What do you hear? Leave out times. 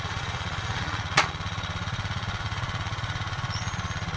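Frontier OS23 portable bandsaw sawmill's engine running steadily, with two sharp clicks along the way.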